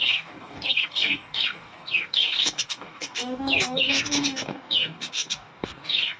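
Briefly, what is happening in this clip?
A crowd of budgerigars chattering and squawking in a small wire carrier cage: a rapid, unbroken stream of short, sharp calls.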